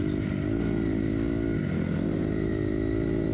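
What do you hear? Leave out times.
Honda CRF250R four-stroke motocross bike engine, heard close from on board, revving up and down continually as it is ridden through the gears.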